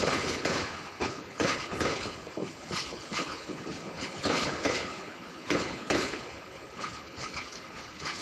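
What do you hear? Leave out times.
Passenger carriages of a departing electric-hauled train rolling slowly past, their wheels knocking over rail joints in a steady, uneven clickety-clack, with a faint thin high tone from the wheels underneath.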